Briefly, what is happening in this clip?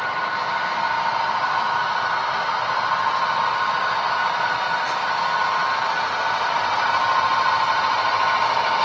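HO scale model passenger train running along the track, a steady whir of wheels on rail and motor with a faint wavering whine, getting gradually louder as it comes closer.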